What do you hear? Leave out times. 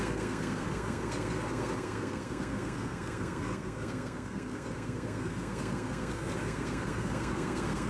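Claas Dominator 68 combine harvester's diesel engine running steadily at idle, a continuous low mechanical rumble.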